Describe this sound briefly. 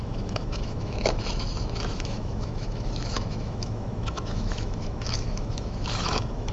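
Backing paper being peeled off foam adhesive strips on a paper frame: faint scattered rustles and small crackling peels.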